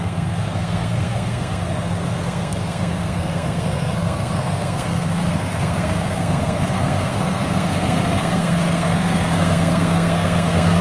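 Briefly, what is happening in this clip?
Rice combine harvesters' diesel engines running steadily while cutting and threshing rice, with the whir of the machinery.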